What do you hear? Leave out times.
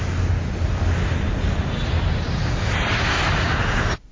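Jet airliner climbing after takeoff.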